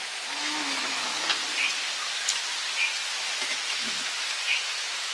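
Eating by hand from steel plates: fingers working rice and curry, with a few light clicks against the metal, over a steady outdoor hiss. Short high chirps recur about once a second.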